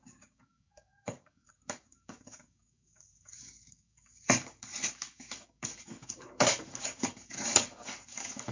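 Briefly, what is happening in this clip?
A shipping box and its packaging being handled and dug through.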